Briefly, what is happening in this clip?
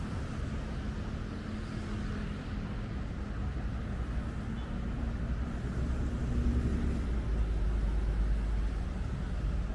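Steady city road traffic: engines and tyres of passing vehicles.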